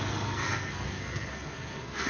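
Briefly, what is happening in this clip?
Crows cawing.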